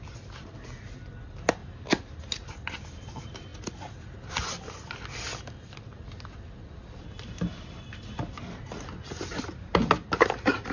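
Cardboard box and paper leaflets handled during an unboxing: sharp taps and knocks of the card, a brief rustle as the inner tray and plastic-wrapped pouch are slid out, then a quick cluster of knocks and paper handling near the end, the loudest knock just before it ends.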